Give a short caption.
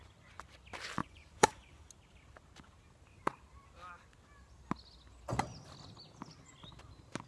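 Tennis rally.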